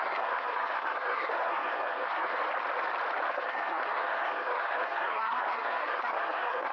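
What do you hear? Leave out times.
Small stream rushing over stones in a little cascade: a steady, unbroken babble of running water.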